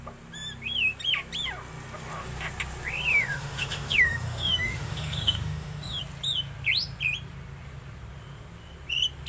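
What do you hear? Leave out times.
Black-winged myna (jalak putih) singing a run of quick whistled notes that sweep up and down, mixed with sharp chattering clicks, in bursts with short pauses.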